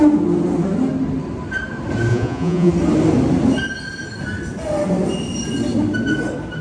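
MBTA Green Line light-rail train moving through an underground station, its steel wheels squealing on the rails in high-pitched tones that come and go over a low rumble.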